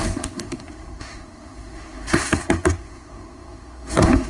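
Cat clambering on a white plastic swing-lid trash can: a series of sharp plastic knocks and clatters, several quick ones in the middle and the loudest about four seconds in.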